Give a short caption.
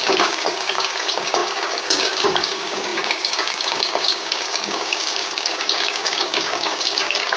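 Chicken pakoras deep-frying in hot oil in a steel karahi, a steady crackling sizzle with many small pops. A slotted steel spatula stirs and turns them, scraping and clicking against the pan.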